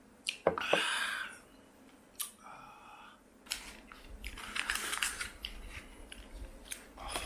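Eating with chopsticks: scattered clicks of chopsticks against a dish as food is shovelled in and chewed. A glass is set down on the table with a sharp knock about half a second in.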